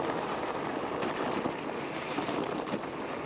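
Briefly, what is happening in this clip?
Fat tires of an electric bike rolling fast over a gravel road: a steady rushing crunch dotted with small stone clicks, mixed with wind buffeting the microphone.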